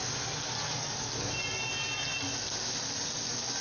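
Besan-battered raw banana fritters deep-frying in hot oil in a kadhai: a steady sizzle, with a couple of faint clicks.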